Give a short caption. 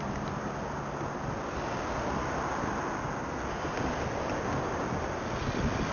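Wind rushing over the microphone of a camera on a moving bicycle, a steady loud rush, with motor traffic passing close alongside on the road.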